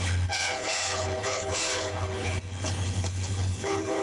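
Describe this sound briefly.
Diesel freight locomotive passing close by.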